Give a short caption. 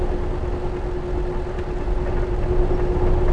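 Semi-truck engine and road noise heard inside the cab at highway speed: a steady rumble with a constant hum.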